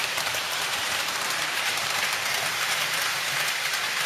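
Model trains running on the layout's track close by: a steady whir and rolling rattle of the locomotive's electric motor and the wheels on the rails. The locomotives have no sound units, so this is only the mechanical running noise.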